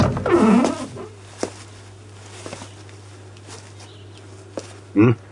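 Wooden door creaking open with a wavering, bending squeal, then a few soft footsteps and a second short creak about five seconds in.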